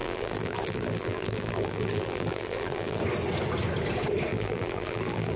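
Water trickling and lapping against a small boat's hull, over a steady hum.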